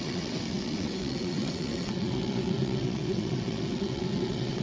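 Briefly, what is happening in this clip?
Steady low roar of commercial kitchen equipment, such as gas burners under steamers and exhaust fans. It shifts abruptly in level and tone a few times.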